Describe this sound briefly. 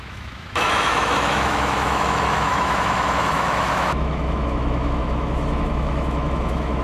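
Tractor engines running steadily while pulling ploughs, heard as a run of separate takes, each with its own steady engine note.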